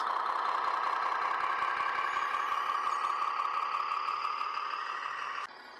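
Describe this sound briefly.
Radio-controlled 8x8 MAN scale trial truck driving over the course, its motor and drivetrain sound steady.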